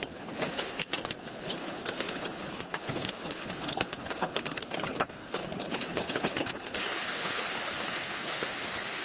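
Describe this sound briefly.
Heavy wind-driven thunderstorm rain.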